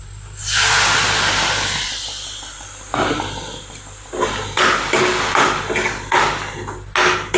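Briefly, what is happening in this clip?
Masala frying in hot oil in a metal pan.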